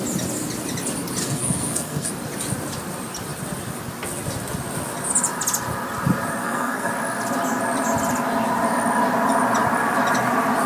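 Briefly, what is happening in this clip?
Hummingbirds at feeders giving short, high, squeaky chip and twitter calls.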